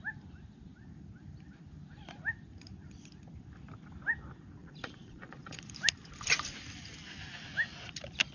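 Short rising squeaky animal calls repeat every second or two over a steady low rumble. In the second half come a few sharp clicks and a soft rushing noise.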